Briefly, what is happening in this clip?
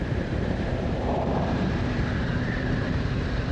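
Yamaha Tracer 7 motorcycle's 689 cc parallel-twin engine running while riding, with heavy wind rush on the microphone.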